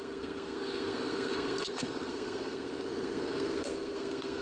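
A steady mechanical drone of an engine or motor running, with a few light clicks.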